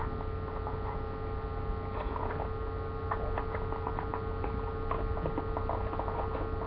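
Steady electrical hum with faint, scattered small clicks from a little toy-car box being handled and opened by hand.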